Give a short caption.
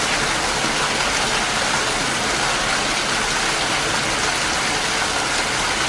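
Steady rain falling, an even hiss with no single drops or other events standing out.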